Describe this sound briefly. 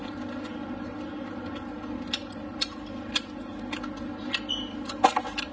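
Close-up eating sounds of pork ribs and greens: irregular wet chewing clicks and lip smacks, over a steady background hum.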